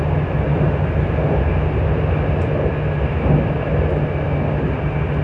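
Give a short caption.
Train running, heard from inside the carriage: a steady low rumble with a faint steady high whine.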